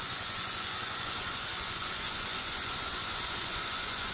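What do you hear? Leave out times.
Sawmill band saw cutting a white teak log lengthwise, a loud, steady high whine over hiss as the blade runs through the wood.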